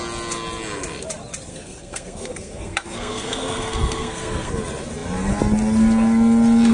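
Cattle mooing: three long, steady moos, the last and loudest starting about five seconds in.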